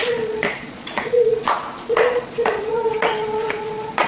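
Sharp clicks at a steady beat of about two a second, over a long held voice note.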